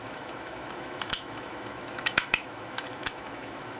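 Small plastic clicks of a Transformers Human Alliance Sideswipe toy as its parts are pushed and clipped into place by hand: a few scattered sharp clicks, three of them in quick succession midway.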